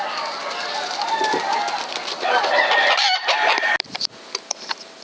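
Chickens clucking, a dense chatter of overlapping calls. About three seconds in it cuts off to a quiet stretch with a few sharp clicks and a faint steady hum.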